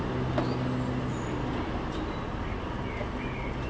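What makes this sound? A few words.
machine hum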